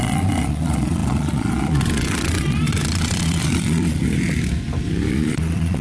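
ATV engines running close by, a loud, steady rumble.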